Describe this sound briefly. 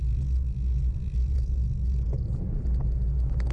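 Wind buffeting the microphone of a bicycle-mounted action camera on a fast descent: a loud, steady low rumble, with scattered small ticks and rattles from the bike on the road.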